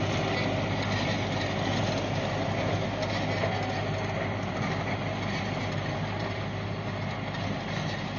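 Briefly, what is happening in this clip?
Tractor diesel engine running steadily under load, driving a Farmpower super seeder whose rotor churns soil and crop stubble: a constant low drone over a dense clatter.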